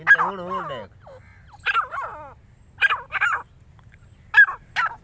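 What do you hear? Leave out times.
Four-month-old grey francolin chicks calling: short, sharp calls from several birds.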